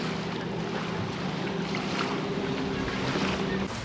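A boat engine runs on the river with a steady low drone that drops lower near the end, over the wash of water and wind on the microphone.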